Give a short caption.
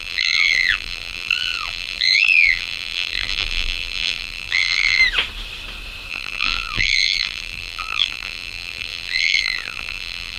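Young kittens meowing: short, high mews that rise and fall in pitch.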